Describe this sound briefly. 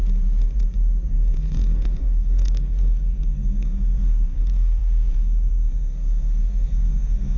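Schindler Waggon Be 4/6 tram heard from inside the car while under way: a steady low rumble from the wheels and running gear.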